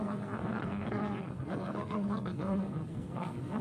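Jet ski engines droning out on the water with a wavering hum, mixed with people's voices close by.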